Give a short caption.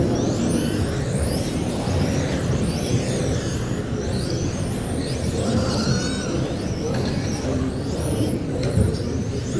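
Electric radio-controlled touring cars lapping a carpet track: the high whine of their motors rises and falls as they speed up and slow for corners, over a steady background hiss.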